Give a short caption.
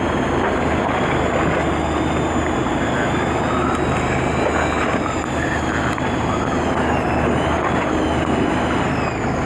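Steady wind and water noise on a small fishing boat at sea, over a low steady hum, with frequent small knocks and taps throughout.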